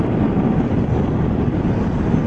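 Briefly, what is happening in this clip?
Caterpillar 631E wheel tractor-scrapers running under load, a steady, heavy diesel engine sound as they haul and load dirt.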